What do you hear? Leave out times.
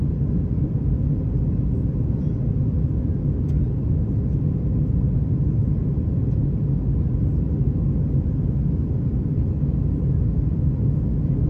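Steady low rumble of an Airbus A320-212 in flight, heard from inside the cabin: engine and airflow noise with a faint steady hum above it.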